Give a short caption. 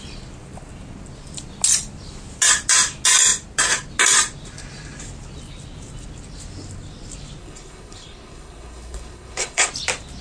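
Metal spoons scraping and clinking against metal pots as rice and shredded chicken are spooned into a pot, in several short bursts of clinks.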